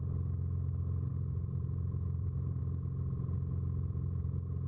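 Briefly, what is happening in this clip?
Socata Rallye 235's six-cylinder 235 hp boxer engine and propeller running steadily under load, heard inside the cockpit, as the plane takes off and climbs with a glider in tow.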